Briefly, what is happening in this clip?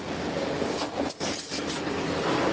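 Copper tube cutting and end-forming machine running, a dense metallic clatter with a steady high whine.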